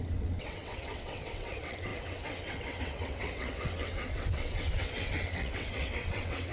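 LGB G-scale model trains running on outdoor garden track, the wheels clicking over the rail joints under a steady rumble. A hiss joins about half a second in, with a few low knocks near the middle.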